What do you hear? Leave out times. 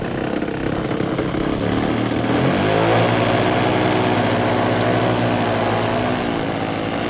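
The twin engines of a radio-controlled Transall model plane running on the ground.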